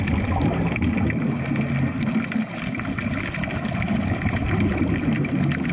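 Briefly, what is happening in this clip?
Underwater recording of scuba divers breathing through their regulators.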